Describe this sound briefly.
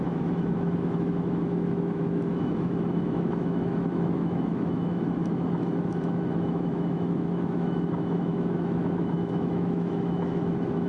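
Cabin noise inside a Boeing 737-800 descending through cloud: a steady rush of airflow with the even drone of its CFM56-7B turbofan engines, including two steady low hum tones.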